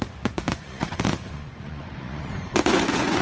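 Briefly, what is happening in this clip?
Fireworks finale: aerial shells bursting in a rapid, irregular string of sharp bangs and crackles.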